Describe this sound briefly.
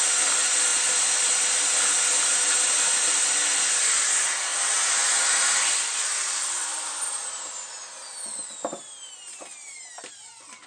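Corded electric drill running at steady high speed while boring into a wooden board.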